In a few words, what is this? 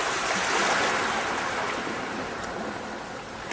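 water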